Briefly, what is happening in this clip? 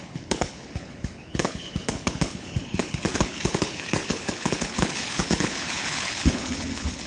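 Aerial fireworks.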